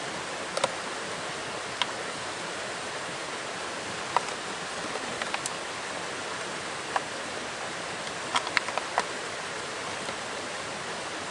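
Steady rushing of a brook, with scattered light clicks and taps as food packages are handled on a table, several close together about halfway through and again near the end.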